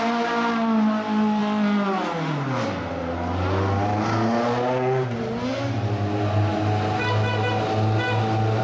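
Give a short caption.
Fiat 131 Abarth rally car's engine held at high revs with tyre squeal as the car spins its wheels in thick tyre smoke.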